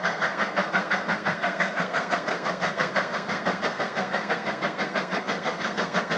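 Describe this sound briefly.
Steam locomotive hauling a passenger train, its exhaust beating regularly as it works towards and past the listener.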